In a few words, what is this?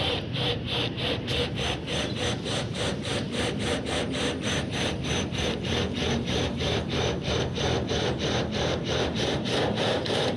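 hand saw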